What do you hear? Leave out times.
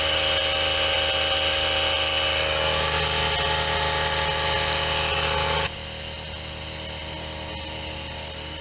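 Long-reach pole hedge trimmer running steadily while cutting a conifer hedge.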